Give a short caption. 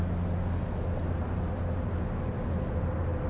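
Steady road and engine noise of highway traffic heard from a moving car, with a low rumble throughout. A vehicle horn sounds.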